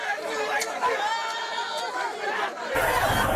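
A crowd of protesters shouting and clamouring, with many voices overlapping. About two and a half seconds in, the sound cuts abruptly to a fuller, lower crowd din.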